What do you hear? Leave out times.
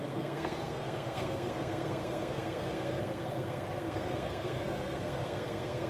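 A 5 kW diesel air heater running steadily at full output, its blower giving a steady even hum.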